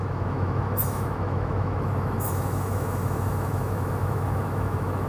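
Steady hum of an idling truck engine with a 12 V portable tire compressor running, broken by short hisses of air from the tire inflator gun as its trigger is pulled, about a second in and again at about two and a half seconds, putting air back into the tire.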